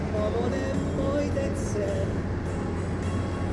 Schwechat, Rakúsko - 'Van egy álmom' / 'I have a dream'
On the road with Gyuri, a Hungarian migrant worker on his way from Linz to Szederkény, accompanied by a homey version of Abba's 'I have a dream' sounding from his car stereo - four minutes of illusions about Central Europe.